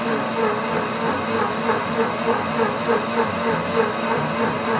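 Pampered Chef Deluxe Cooking Blender running its self-clean wash cycle, the blade churning hot soapy water into foam. A steady hiss with a rhythmic pulse about three times a second.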